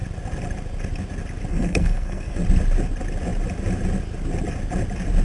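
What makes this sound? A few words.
wind and water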